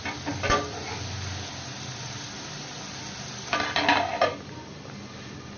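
Sliced onions and garlic sizzling in oil in a kadai, with a single scrape or tap about half a second in. About three and a half seconds in, a metal plate clatters down onto the kadai as a lid, and the sizzle goes on a little quieter under it.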